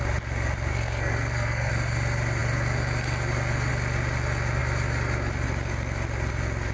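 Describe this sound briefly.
Motorcycle riding at a steady cruising speed: an even engine drone with rushing wind and road noise, no change in pitch.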